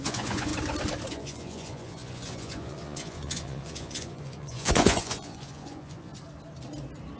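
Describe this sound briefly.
Iranian high-flying pigeons cooing low and steadily in the loft.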